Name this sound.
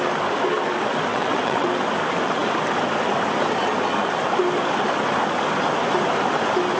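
stream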